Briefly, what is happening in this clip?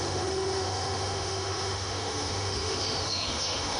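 Spring woodland ambience.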